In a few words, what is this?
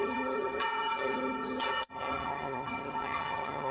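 church bell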